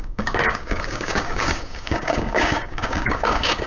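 Shrink wrap and cardboard of a trading-card hobby box being torn open and handled: irregular crinkling and tearing with small clicks, and a sharp snap about three and a half seconds in.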